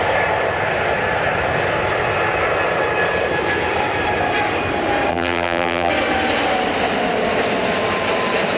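Airliner's engines running loud and steady, with whining tones that slowly fall in pitch.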